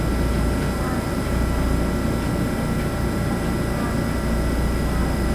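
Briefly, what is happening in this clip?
TRA EMU3000 electric multiple unit standing at the platform, giving a steady hum: a low rumble with two thin, steady high tones over it.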